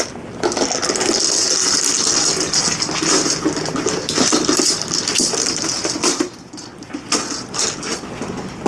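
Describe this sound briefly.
Dry kibble rattling inside a plastic treat ball as a dog pushes it across carpet with its nose.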